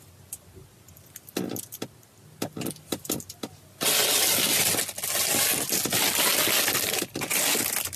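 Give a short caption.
Plastic mailer bag crinkling and tearing as it is handled and ripped open by hand.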